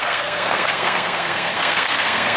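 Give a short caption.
Off-road truck crawling up a rocky trail: engine running under a steady noise of tyres grinding over loose rock, with scattered sharp clicks of stones. It grows louder as the truck comes closer.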